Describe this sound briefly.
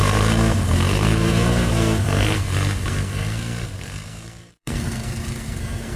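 ATV engines revving, in five short clips that cut off abruptly; the pitch rises and falls with the throttle, and the last clip holds a steadier low running note.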